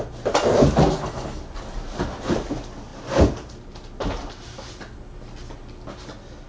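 A few scattered knocks and clicks, like objects being handled and set down on a table, the loudest about three seconds in.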